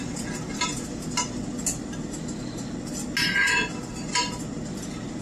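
Metal spoon stirring Jello mix in a glass baking dish, clinking against the glass a few times, loudest about three and a half seconds in, as the gelatin powder is dissolved in boiling water.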